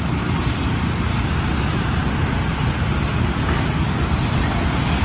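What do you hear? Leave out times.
Low, steady rumble of an Alsthom diesel-electric locomotive running as it draws slowly into the station.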